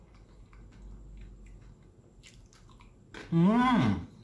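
Someone chewing crisp baked flour tortilla and filling, with faint crunches. About three and a half seconds in comes a short hummed "mmm", rising then falling in pitch, the loudest sound here.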